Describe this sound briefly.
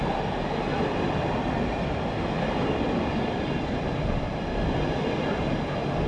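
A freight train of empty container flat wagons rolling past at speed.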